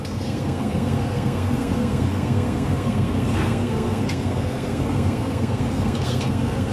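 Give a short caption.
Small gram-flour pakoras sizzling as they deep-fry in hot oil in a steel karahi, over a steady low rumble.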